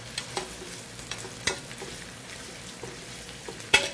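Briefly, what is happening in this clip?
Chopped onion frying in hot oil in a skillet, sizzling steadily, while it is stirred with a utensil.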